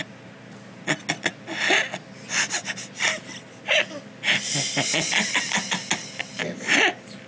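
Baby's breathy gasps and giggles while his feet are being tickled: short puffs of breath that quicken into a rapid run of gasping laughter about four and a half seconds in.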